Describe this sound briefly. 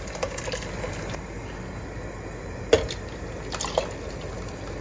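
Rice and yogurt soup being stirred in a pot with a wooden spoon.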